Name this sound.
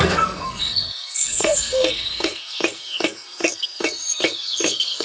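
knocking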